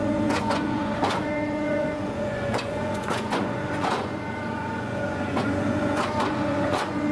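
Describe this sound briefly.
BrikStar 200-16 hydraulic briquetting press running.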